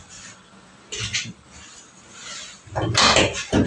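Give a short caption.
Plastic transit-bolt hole caps being pressed and snapped into the sheet-metal back panel of an LG washing machine. A few knocks and clunks.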